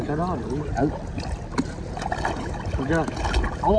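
Muddy river water sloshing and lapping around people wading chest-deep, with brief murmured voices over it and a single sharp knock or splash partway through.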